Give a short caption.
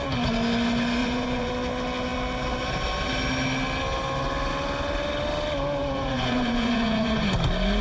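Formula Gloria's 1000 cc Yamaha engine at racing speed, heard from the cockpit. Its note rises and falls with acceleration and braking.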